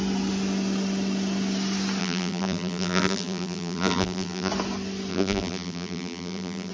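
A steady machine hum with a low tone and one higher overtone, over a constant hiss, with a few short knocks and rustles in the middle.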